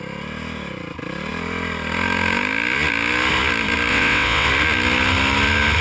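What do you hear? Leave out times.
2002 Honda CRF450R's single-cylinder four-stroke engine revving hard and shifting up through the gears, its pitch repeatedly climbing and dropping back.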